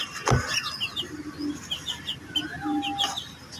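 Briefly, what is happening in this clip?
Small birds chirping over and over.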